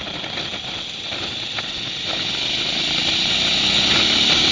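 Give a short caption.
Motorcycle engine running with wind noise while riding, heard through a bike-mounted camera's microphone.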